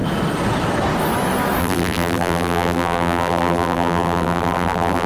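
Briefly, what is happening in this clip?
Four-wheel double-deck electric tram running along the street, heard from its top deck: steady running noise of wheels on the rails and motor, mixed with road traffic.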